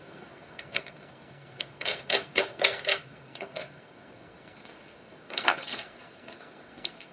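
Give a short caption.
Handling noise from the front panel of a 1924 Chelsea Model 122 radio and its small metal fittings: scattered light clicks and clatter.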